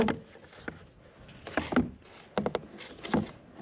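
Plastic recovery board knocking and scraping against its mounting bolts and the truck's bed cap as it is slid back onto the brackets, about five or six separate clunks.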